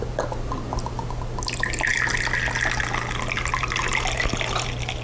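Whiskey pouring in a thin stream from a bottle's pour spout into a glass of ice cubes: a faint liquid trickle with a slight whistle, strongest from about two seconds in and tapering off near the end.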